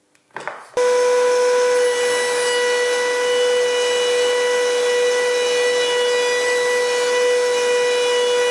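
Table-mounted router motor running steadily at speed: a constant whine with a haze of cutting noise, starting abruptly about half a second in.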